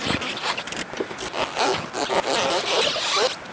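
Rapid, uneven clicking of an insulated ratchet wrench backing a nut off a high-voltage bus-bar stud. The clicking stops shortly before the end.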